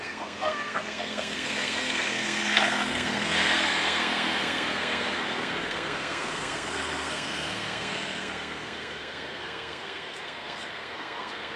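Jet engines of a Lion Air Airbus A330 taxiing. The engine noise swells about a second in, is loudest around the middle, then eases off.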